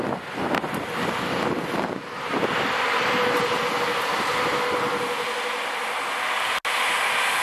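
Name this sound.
maintenance vehicle engine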